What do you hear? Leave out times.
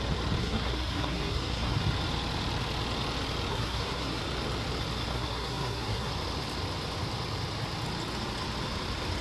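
Scania R490 truck's 13-litre straight-six diesel idling steadily.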